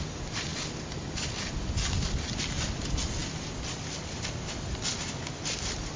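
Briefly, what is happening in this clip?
White-tailed deer walking through dry fallen leaves.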